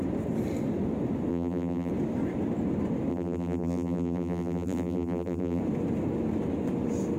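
Steady noise of an airliner's jet engines and rushing air, heard inside the passenger cabin. A faint steady hum joins in about four and a half seconds in.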